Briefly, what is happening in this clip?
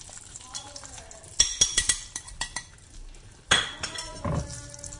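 Ground spices sizzling in hot oil in a frying pan as a silicone spatula stirs them.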